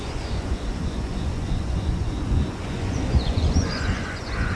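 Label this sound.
crow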